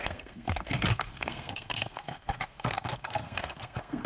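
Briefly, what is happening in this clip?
Rustling and clattering of things being handled and moved about, with many short sharp clicks and knocks in irregular clusters.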